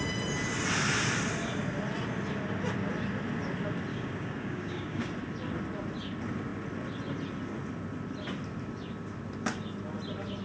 Trains passing by, voice announcements.
Tech Note : Ambeo Smart Headset binaural → iPhone, listen with headphones.